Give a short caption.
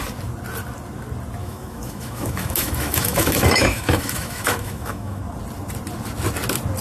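A brittle lump being crushed by hand against a cutting board.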